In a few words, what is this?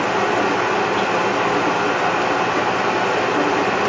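jar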